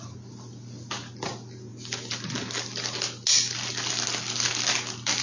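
Plastic packaging bag of a chainsaw chain crinkling and rustling in the hands as it is opened, in irregular bursts, with one sharp snap about three seconds in.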